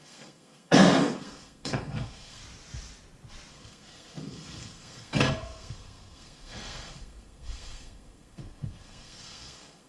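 Objects handled on a wooden kitchen worktop: a loud short burst about half a second in, then scattered knocks and thuds, and a sharp clink about five seconds in that rings briefly.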